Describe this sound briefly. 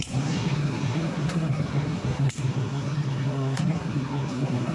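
Steady low mechanical hum, with about five light clicks spread through it as a stud welding gun is handled.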